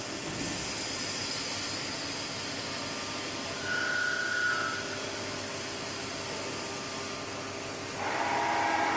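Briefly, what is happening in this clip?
Machine tools turning camshafts.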